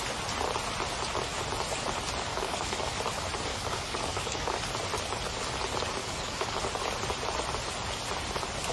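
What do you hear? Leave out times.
Heavy rain splashing into standing water close by: a steady, dense patter of countless drop impacts that holds even throughout.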